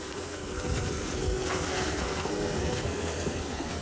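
Steady hiss of a plastic sled sliding over snow under a man standing on it, swelling slightly midway through the run.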